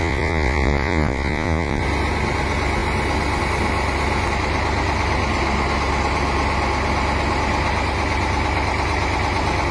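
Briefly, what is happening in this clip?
Heavy truck engine running steadily with a deep, even rumble.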